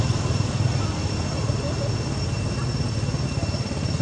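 A nearby engine, such as a motorbike's, idling: a steady low drone with a fast, even throb.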